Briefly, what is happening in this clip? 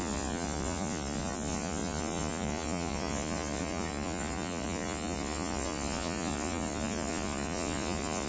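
Kartar 4000 combine harvester running steadily as it cuts paddy.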